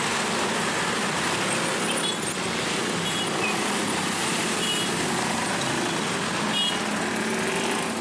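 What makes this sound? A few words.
level crossing traffic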